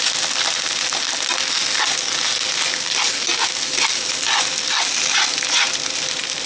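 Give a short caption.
Egg and butter fried rice sizzling in a small nonstick frying pan on a gas burner as it is stirred with chopsticks, which click against the pan.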